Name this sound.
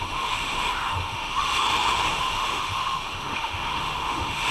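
waves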